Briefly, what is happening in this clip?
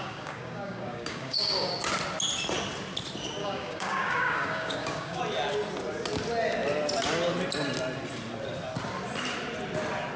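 Badminton doubles rally: sharp cracks of rackets striking the shuttlecock.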